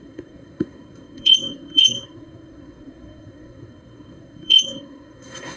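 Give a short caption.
Four short high beeps from the Lunix LX3 hand massager's touch control panel as its settings are tapped, two of them close together.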